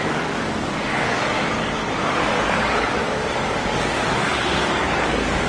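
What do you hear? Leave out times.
Cars driving past close by on a street, one after another, their engine and tyre noise swelling and fading.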